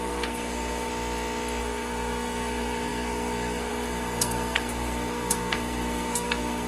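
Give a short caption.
BlackJack SolderWerks BK4050 hot air rework station running with a steady hum of several pitched tones, blowing hot air at 215 °C onto a laptop GPU in the final stage of a reflow. A few light clicks are scattered through it.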